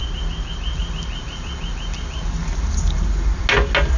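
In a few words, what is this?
bird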